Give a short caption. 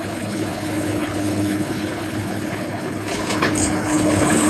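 Diesel engine of a loaded Mitsubishi Canter dump truck driving off over a gravel track, its pitch rising and falling several times as it pulls and changes gear.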